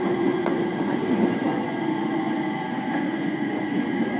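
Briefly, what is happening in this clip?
Aoimori Railway 701 series electric train heard from inside the car, rolling slowly over pointwork.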